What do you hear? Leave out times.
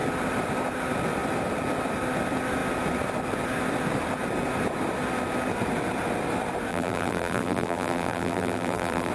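Onboard sound of a Skyhunter 1.8 m RC plane in flight: its electric motor and pusher propeller running with a steady drone, mixed with wind rushing over the camera.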